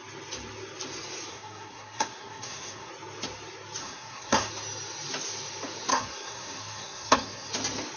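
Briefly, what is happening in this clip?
Wooden spatula stirring and scraping a thick, crumbly makhana-and-milk mixture in a nonstick kadhai, with a sharp knock of the spatula against the pan now and then.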